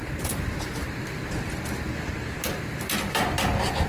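Wrenches clicking and clinking against a steel motor plate and bolt as the motor's mounting bolt is tightened: a single click about half a second in, then a quick irregular run of sharp metallic clicks in the last second and a half, over a steady low rumble.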